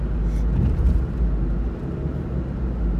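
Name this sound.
car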